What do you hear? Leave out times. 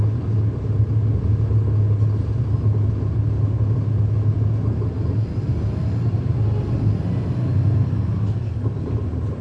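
A 2010 NABI 40-SFW transit bus heard from inside the cabin while under way. Its Cummins ISL9 diesel engine runs with a steady low rumble.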